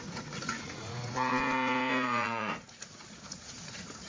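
A zebu cow in a herd mooing once: one long call of nearly two seconds, starting about a second in, rising into a steady held note and dropping off at its end.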